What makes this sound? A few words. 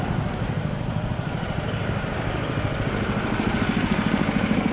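spreader engine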